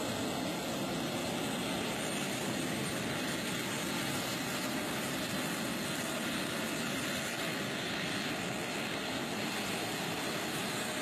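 Radio-controlled scale model helicopter flying: a steady engine noise without a clear pitch that holds an even level throughout.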